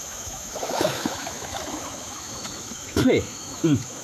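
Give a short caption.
Steady high-pitched drone of forest insects, with a few short falling vocal sounds from a man.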